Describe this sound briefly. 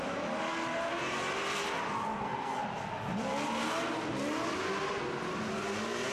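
Drift car engine revving up and down in quick repeated swings as the car slides through a corner, with tyres squealing and skidding.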